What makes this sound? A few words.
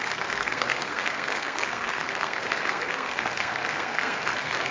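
applause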